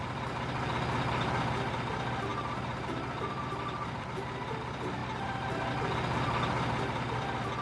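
Truck engine sound running steadily as the toy trucks drive off, a dense noise with a low hum, and short beeping notes at changing pitches over it.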